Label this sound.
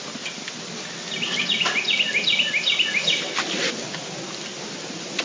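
bird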